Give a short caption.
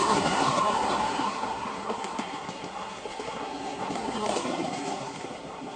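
A New York subway train passing.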